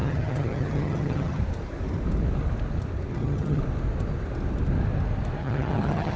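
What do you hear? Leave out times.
Wind buffeting the microphone of a bicycle-mounted camera while riding at speed, a steady low rumble with no breaks.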